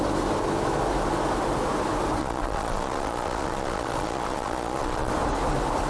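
Steady engine and road noise of a car being driven, with one short knock about two and a half seconds in.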